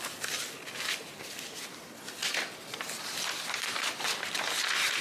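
Large old paper pattern sheet being folded and handled, the paper crinkling and rustling in short irregular rustles, the loudest near the end.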